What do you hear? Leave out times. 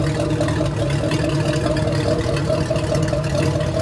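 Motorboat engine idling steadily: a low, even drone that holds the same pitch with no revving.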